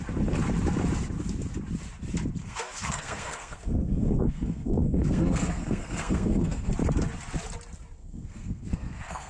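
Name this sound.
wind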